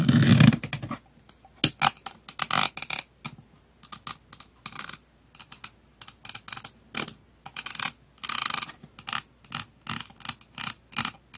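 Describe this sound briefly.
Plastic diamond-painting pen scraping over the faceted resin drills of a finished diamond painting.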